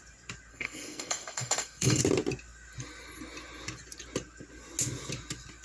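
Side cutters snipping through the legs of a small DIP IC on a perfboard: a series of sharp clicks, the sharpest about four and a half seconds in, with a louder, longer clatter about one and a half seconds in.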